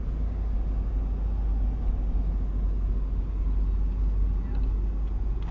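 Steady low rumble of a pickup truck driving slowly, heard from inside the cab.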